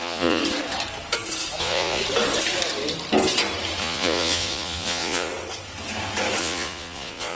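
Rotating stainless steel drum seasoning machine tumbling fried pork rinds, the rinds clattering and scraping irregularly against the steel drum over a steady low motor hum.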